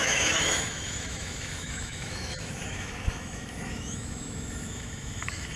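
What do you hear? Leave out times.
A JJRC H11WH quadcopter's motors and propellers whine high and faint from overhead, the pitch rising and falling as it is flown, over a low rumble.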